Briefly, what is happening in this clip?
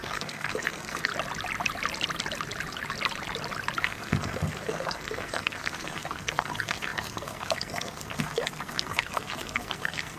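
Paintbrush bristles scrubbing and dabbing white primer onto a dried clay pumpkin: a dense, steady scratchy crackle, with a few soft low thumps.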